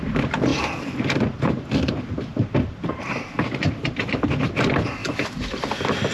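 Irregular clicks, knocks and a few short scrapes of a screwdriver and hands working on a pickup truck's door trim.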